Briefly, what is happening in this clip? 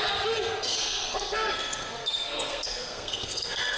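Basketball bouncing on a hardwood gym floor amid indistinct voices of players and spectators, echoing in a large hall.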